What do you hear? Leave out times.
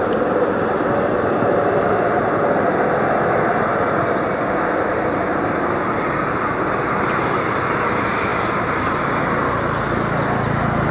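Steady distant town and traffic noise.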